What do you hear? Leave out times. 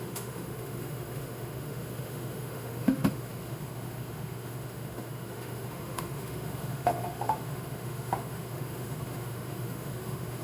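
Steady mechanical hum, like a small motor or fan running, with a few sharp clicks and clinks scattered through it.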